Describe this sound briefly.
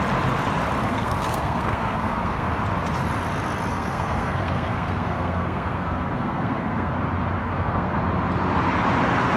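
Road traffic: cars passing through the intersection.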